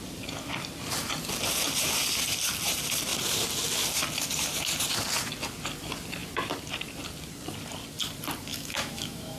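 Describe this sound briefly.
Close-miked chewing and biting of food.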